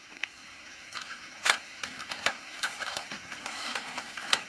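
Irregular clicks and knocks of a small plastic RC coaxial helicopter being handled and set down on a wooden table, the sharpest about one and a half seconds in.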